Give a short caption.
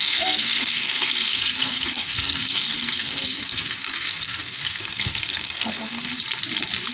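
Sliced onions sizzling in hot oil in an aluminium pot, a steady high hiss.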